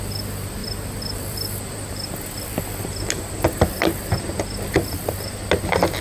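Crickets chirping in a steady, regular pattern. From about two and a half seconds in come a series of sharp plastic clicks and scrapes as the lid of a bait tub is twisted and worked open.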